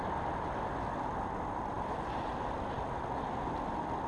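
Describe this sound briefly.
Steady low rumble of road traffic on the highway bridge overhead.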